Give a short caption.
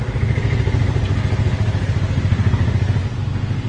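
An engine running steadily at a low, even speed, a low hum made of fast regular pulses.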